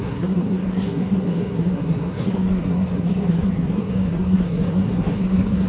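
A steady low machine hum, with a few faint clicks about one and two and a half seconds in.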